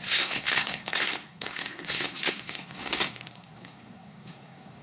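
Shiny foil wrapper of a hockey-card pack crinkling in a run of irregular crackles as it is torn open by hand, stopping a little over three seconds in.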